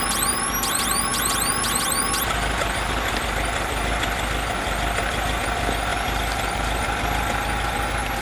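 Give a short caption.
A van's engine running at idle, a steady low hum.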